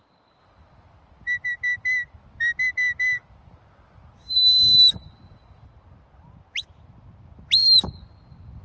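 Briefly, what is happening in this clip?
A shepherd's whistled commands to a working sheepdog.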